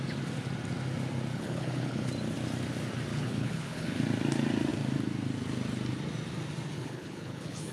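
Steady low outdoor background hum that swells briefly about halfway through, with a few faint high chirps and a short high call sliding downward near the end.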